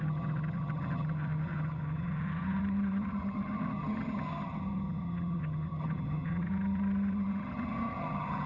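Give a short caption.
Suzuki GSX-R600 K7 inline-four sportbike engine heard from an onboard camera at road speed, its revs climbing and falling several times as the rider works the throttle through the bends.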